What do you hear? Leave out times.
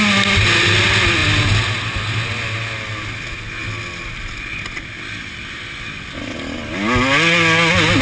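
Two-stroke Suzuki RM motocross bike engine under race load, revving up hard and backing off again and again through the corners and straights.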